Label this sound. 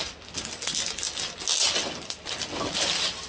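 plastic packaging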